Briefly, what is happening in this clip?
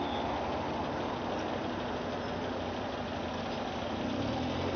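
City street traffic: car engines and tyres passing on the road.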